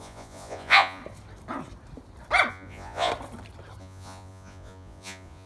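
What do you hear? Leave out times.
Yorkshire terrier puppy yapping in short, sharp, high-pitched barks, about sixteen of them at uneven intervals, some in quick pairs. The barking is excited play barking at a ball.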